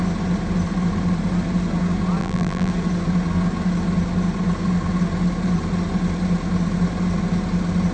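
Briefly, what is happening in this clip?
Automated side-loader garbage truck's engine running steadily while the truck stands still, a constant low hum.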